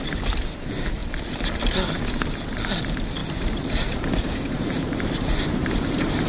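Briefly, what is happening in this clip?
Hardtail mountain bike ridden fast down a dirt singletrack: wind on the microphone and tyre rumble make a loud, steady roar, with frequent small clicks and rattles from the bike.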